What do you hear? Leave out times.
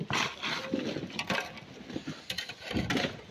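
Rock being struck and broken.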